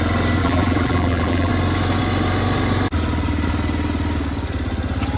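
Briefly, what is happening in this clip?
A vehicle's engine running steadily while driving along a trail, with a strong low hum that holds throughout.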